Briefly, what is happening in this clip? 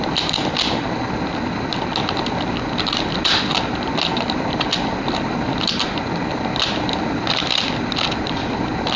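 3x3 Rubik's cube being turned fast, its plastic layers clicking in quick irregular runs.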